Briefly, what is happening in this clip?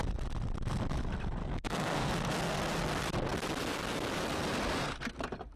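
Car collision recorded by a dashcam inside the car.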